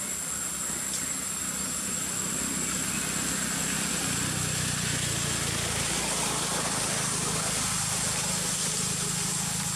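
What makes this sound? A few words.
motor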